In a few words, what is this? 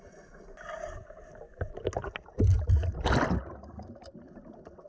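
underwater bubbles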